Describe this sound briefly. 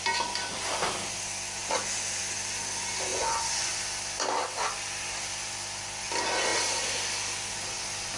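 Metal spoon stirring thick grated-carrot halwa in a steel pot: irregular scrapes and clinks of metal on metal, a few ringing briefly, over the faint steady sizzle of the mixture frying in oil.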